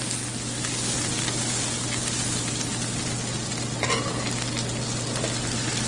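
Butter sizzling and crackling as it melts on the hot plate of an electric contact grill.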